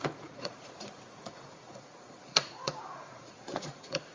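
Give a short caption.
Irregular sharp clicks and light knocks of pliers working a spring hose clamp on a rubber hose, with handling of hoses and metal parts in an engine bay.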